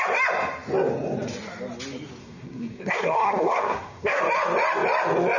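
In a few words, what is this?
dog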